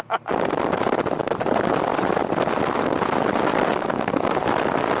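Bass boat running at speed: a steady rush of wind buffeting the microphone over the noise of the hull and water, cutting off abruptly near the end.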